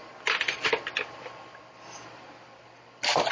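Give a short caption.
A jar scraper scraping thick yogurt cheesecake batter out of a food processor bowl: wet scrapes and small taps.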